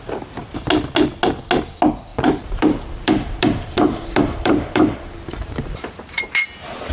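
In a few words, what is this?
hammer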